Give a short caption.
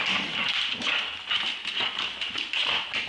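Two Staffordshire bull terriers play-fighting over a rope toy in a tug of war: continuous dog noises with many irregular clicks and scuffles from the tussle.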